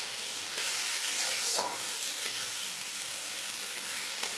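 Chopped onion and ginger paste frying in hot oil in a pan: a steady sizzle with a spatula stirring and scraping through it. The sizzle swells for about a second, a second in.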